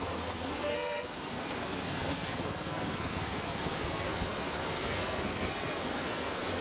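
Steady rushing noise of the Godavari in heavy flood, fast-flowing water streaming past the bridge piers. A vehicle horn toots briefly about a second in.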